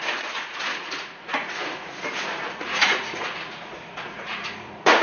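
A light aircraft's top engine cowling being lifted off and carried, with a series of clattering knocks about a second and a half apart, the loudest near the end.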